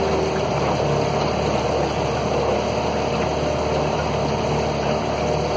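Outboard motor of a small aluminium boat running steadily under way, with water rushing along the hull.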